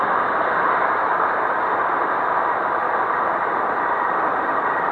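Steady running noise of a Hero Hunk's 150 cc single-cylinder motorcycle engine, ridden slowly around cones, heard as an even hiss-like drone with no changes.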